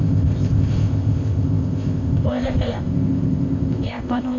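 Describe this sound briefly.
Car-cabin road and engine noise while driving at steady speed: a low, even hum.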